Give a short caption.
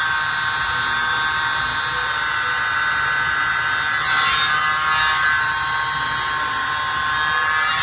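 Tiny handheld electric mini leaf blower running with a steady high whine, blowing wet acrylic paint out into petals.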